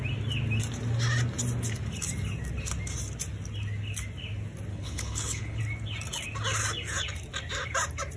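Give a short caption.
Small handling noises as nitrile-gloved fingers and a plastic pick tool work the protective film off small laser-cut kit parts: light squeaks and faint clicks throughout.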